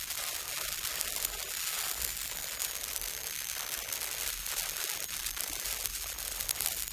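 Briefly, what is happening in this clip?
Rally car intercom feed with the voices gone: steady hiss and crackle with a thin high whine that wanders up and down in pitch.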